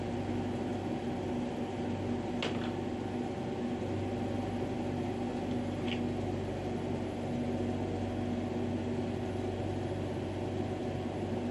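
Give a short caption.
Steady hum and hiss of a lit lampworking bench torch and the studio's fan or ventilation running while a thin glass rod is melted into a ring, with a few faint clicks of glass and tools.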